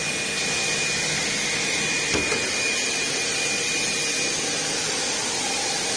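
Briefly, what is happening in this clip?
EVA spiral hose extrusion line running: a loud, steady rushing drone of motors and air blowers.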